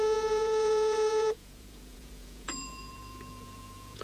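Lift call-button buzzer sounding as the button is pressed: a steady electric buzz for about a second and a half. About a second later comes a single bell ding that rings on and slowly fades, the signal that the lift has arrived.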